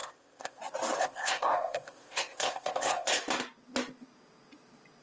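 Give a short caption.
Shrink-wrapped trading-card box and its metal tin being handled and unwrapped: scattered bursts of plastic-wrap crinkling, clicks and clacks, with a couple of duller knocks as the box is set down on the table.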